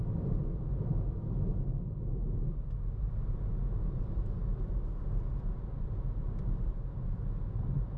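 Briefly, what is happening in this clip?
Steady in-cabin rumble of a Hyundai i30 Fastback N-Line with the 1.4 T-GDi turbo four-cylinder cruising at about 100 km/h: low engine hum mixed with tyre and road noise.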